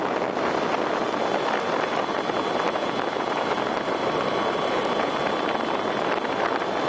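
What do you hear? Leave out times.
Onboard sound of a Parkzone T-28 electric model plane in flight: the Hobbyking motor on a 4S battery and propeller running under a steady rush of air over the camera.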